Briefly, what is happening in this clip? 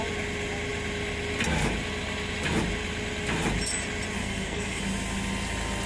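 Tow truck's engine running steadily.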